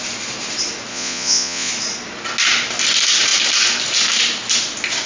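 Paper-foil packet of active dry yeast being torn open and crinkled by hand, a run of irregular crackly rustles starting about halfway through.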